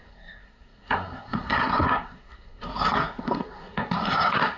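Metal blower housing clattering and scraping against wooden boards as it is shifted and handled, in several irregular bursts after the first second.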